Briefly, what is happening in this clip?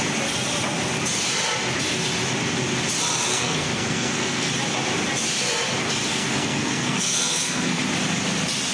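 Egg tray pulp moulding line running.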